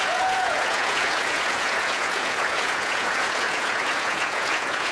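Audience applauding, with two short cheering calls at the start; the clapping eases off near the end.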